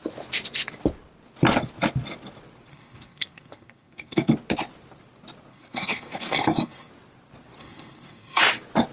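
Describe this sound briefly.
Small metal carburetor parts of a McCulloch 99 chainsaw clicking and clinking as they are handled, slid onto the throttle shaft and set down on a wooden workbench. The taps come irregularly.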